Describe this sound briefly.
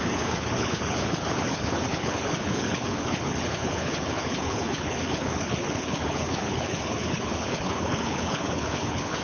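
RZFD-330T twisted-handle paper bag machine running steadily at production speed: a dense, even mechanical noise with a strong high hiss and no pauses or changes.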